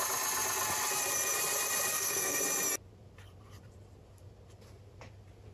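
Small high-speed electric drill whining as it drills a small hole for a pin, getting a little louder as it runs; it stops suddenly about two and a half seconds in, followed by faint small clicks.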